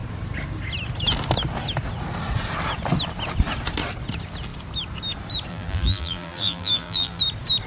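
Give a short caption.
Newly hatched Pekin ducklings peeping.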